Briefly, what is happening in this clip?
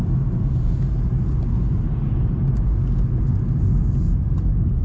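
Steady low rumble of a Volkswagen car being driven on the road, with engine and tyre noise heard from inside the cabin.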